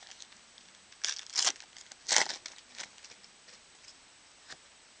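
Foil wrapper of a trading-card pack being torn open by hand, crinkling and tearing in a few short bursts, the loudest between about one and two and a half seconds in.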